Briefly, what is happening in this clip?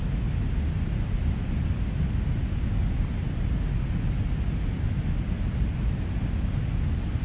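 Brown noise: a steady, deep hiss that is heaviest in the bass and thins out toward the highs, with no change in level or character.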